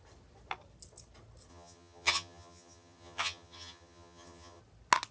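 Pennies dropped one at a time into a plastic bowl of vinegar, four sharp clinks about a second or more apart.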